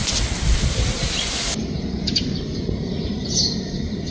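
Outdoor background noise with a low rumble, changing about one and a half seconds in to a quieter ambience with a couple of faint, short bird chirps.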